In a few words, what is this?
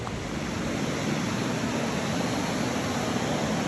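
waterfall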